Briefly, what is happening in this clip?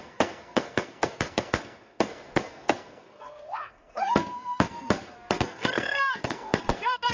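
Fireworks going off in a rapid, irregular string of sharp bangs and crackles.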